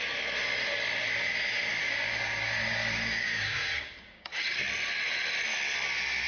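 Cordless Hart angle grinder with a cutoff wheel cutting through the huck fasteners on a rusted steel gear strip of a hopper trailer door. It runs steadily, with its battery a hair low, stops for a moment a little over three and a half seconds in, then bites in again.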